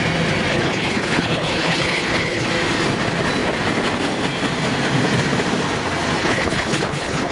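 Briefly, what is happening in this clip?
Freight cars of a long train rolling past close by: a loud, steady rumble of steel wheels on rail, with many sharp clacks as the wheels cross rail joints.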